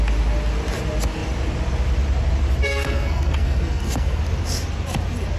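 Large flat hoof blade cutting and paring through a donkey's overgrown hoof horn, with sharp cracks and scraping as pieces of sole and wall break away. A steady low rumble runs underneath, and a short pitched toot sounds about two and a half seconds in.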